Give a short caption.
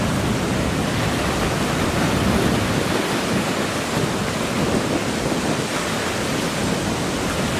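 Wind blowing over the microphone with choppy river water, a steady rushing noise.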